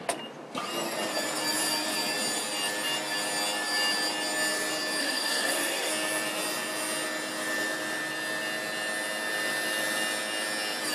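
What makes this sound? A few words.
hydraulic pump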